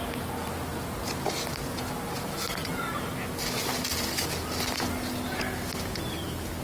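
Puppy pawing and digging in loose garden soil: scattered scratches and a few sharp scrapes and taps. Faint bird calls underneath.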